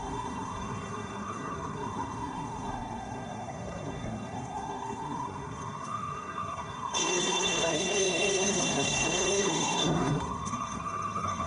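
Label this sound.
siren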